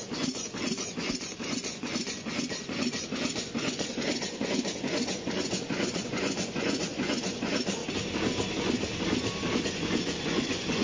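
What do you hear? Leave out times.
Old 22 HP diesel oil engine running and driving machinery through long flat belts and pulleys, a fast, even beat.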